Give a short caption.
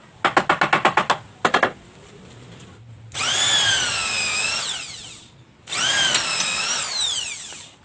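Corded electric drill boring into the wooden frame of a table.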